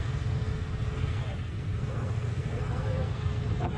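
Many KTM motorcycle engines running at idle and low speed in a tight group, a steady low rumble, with people's voices faintly over it.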